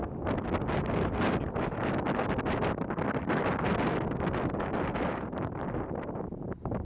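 Wind buffeting the microphone of a camera carried on a moving bicycle: a loud, gusty rush of noise that eases somewhat near the end.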